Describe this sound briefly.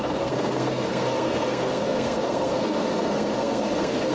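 Westland Sea King helicopter hovering low overhead: a loud, steady rotor and turbine noise that stays unchanged throughout.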